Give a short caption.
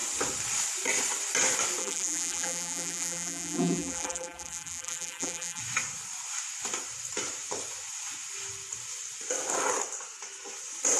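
Flat metal spatula stirring and scraping grated coconut and sugar around an aluminium kadai as they roast over a gas flame: irregular scrapes with a few sharper knocks against the pan.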